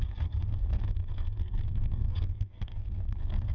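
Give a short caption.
Mountain bike riding down a dirt and rock trail: a steady, heavy low rumble of wind buffeting the action camera's microphone, mixed with tyre noise over the dirt and scattered small rattles and knocks from the bike.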